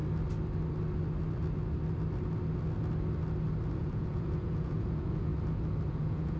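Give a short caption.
Steady cabin noise of an Airbus A319 descending toward landing, heard from a window seat over the wing: the drone of the jet engines and airflow rush, with a strong steady low hum.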